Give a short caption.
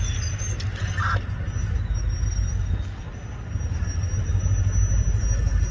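Low, steady rumble of an EMD GP40-2 freight locomotive's diesel engine as the locomotives move slowly at low throttle.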